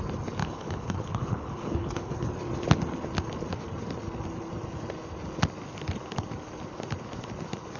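Wind rumbling on the microphone of a moving motorcycle, with irregular clicking and knocking rattles. The loudest knock comes about two and a half seconds in, and a faint steady hum runs underneath.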